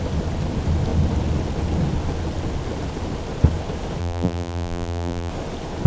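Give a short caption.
Distant aerial firework shells bursting.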